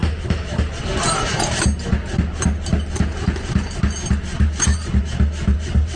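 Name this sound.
hammer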